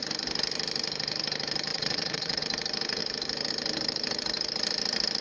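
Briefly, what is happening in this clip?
Small metal hot-air Stirling engine running steadily, its flywheel driving a small generator that is loaded by an LED bulb; a fast, even mechanical rattle with a steady high whir, the engine held to this speed by the generator's load.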